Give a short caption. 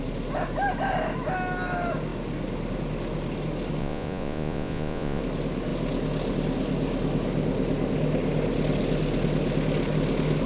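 Diesel-electric locomotive engine running with a steady hum that grows louder as the train approaches.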